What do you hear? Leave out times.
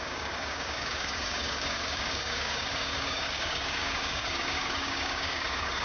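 Scania 770 V8 tractor unit idling steadily, the engine rumble growing gradually louder.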